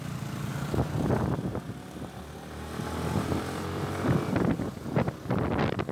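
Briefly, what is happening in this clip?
Motorcycle engine running while riding, with heavy wind buffeting on the microphone.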